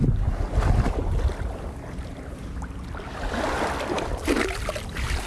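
Wind buffeting the microphone over small surf, with a weighted cast net splashing down onto shallow water about three and a half seconds in.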